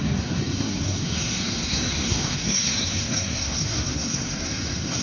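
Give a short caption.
Double-stack intermodal freight train rolling past: a steady rumble of steel wheels on rail.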